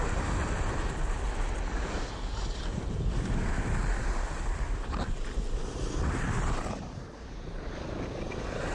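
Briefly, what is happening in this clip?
Wind rushing over the microphone of a camera carried by a skier going downhill, mixed with the scrape of skis on packed snow, swelling and easing with the turns.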